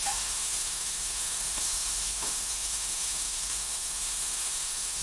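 Chopped tomatoes, slit green chillies and onions sizzling in hot oil in a kadai, a steady hiss with a few light knocks of a perforated metal spatula stirring them.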